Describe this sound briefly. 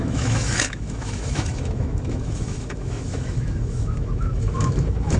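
A car driving slowly down a rough gravel track, heard from inside the cabin: a steady engine and tyre rumble with scattered knocks and rattles from the rough surface.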